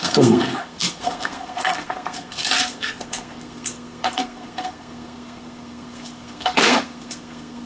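Small 3D-printed PLA plastic parts clicking and clattering as a robot leg assembly is taken apart by hand, with one much louder sharp clack about six and a half seconds in.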